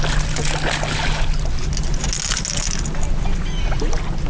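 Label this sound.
fish splashing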